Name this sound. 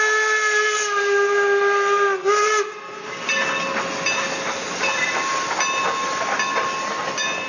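steam whistle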